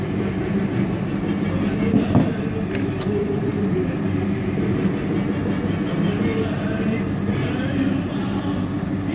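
Indistinct background voices murmuring, with two sharp knocks in quick succession a little over one and a half seconds in.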